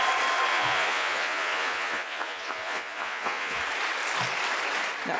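Audience applauding in a hall, loudest at first and slowly dying away over about five seconds.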